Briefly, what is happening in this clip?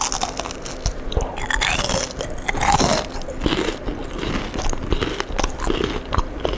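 Close-miked biting and chewing of crunchy fried food.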